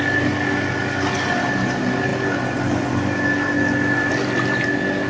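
Outboard motor of a long wooden river canoe running steadily at a distance, an even drone with a thin high tone above it, over the soft wash of the river.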